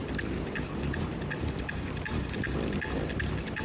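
Hovering hummingbirds: a steady low hum of wingbeats with a run of short high ticks, about three or four a second.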